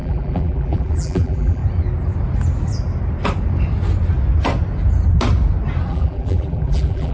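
Sharp knocks and taps from hand work on quoin blocks being set on a brick corner: three clear knocks in the middle, the last the loudest, among lighter clicks over a steady low rumble.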